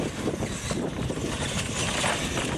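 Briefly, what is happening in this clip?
Radio-controlled monster trucks racing across concrete and over ramps, their motors and tyres running, with wind buffeting the microphone.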